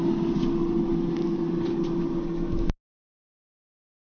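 Countertop air fryer running: a steady fan whir with one constant hum tone. It cuts off suddenly about three seconds in, leaving silence.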